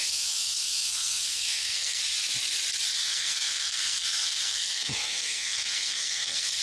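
Cheese and butter sizzling steadily in a square grill pan on a gas burner, with one soft knock of a utensil against the pan about five seconds in.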